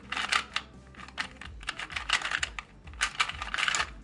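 YJ Guanpo 2x2 speed cube being turned by hand, its plastic layers clicking and clattering in several quick bursts of turns.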